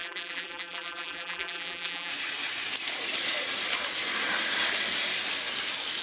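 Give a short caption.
Battery-powered toy trains, a Trackmaster Thomas and a Plarail Amtrak train, running on plastic track: a steady rattling clatter of small wheels and gearboxes over a high whirr of the motors, growing louder and softer by turns.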